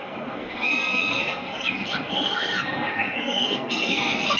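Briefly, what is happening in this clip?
Peregrine falcons calling.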